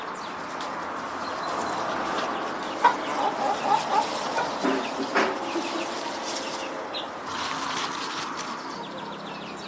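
Chickens clucking: a run of short clucks starting about three seconds in, over a steady background hiss.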